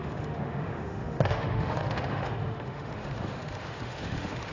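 Controlled-demolition explosive charges going off in a concrete tower block: one sharp bang about one and a half seconds in, over a continuous low rumble as the building comes down.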